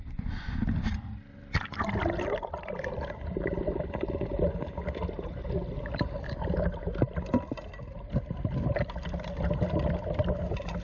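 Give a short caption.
A 4-inch suction gold dredge working a creek bed, heard underwater: a steady hum of the dredge motor carried through the water, with gravel and rocks clicking and scraping as the nozzle draws them in.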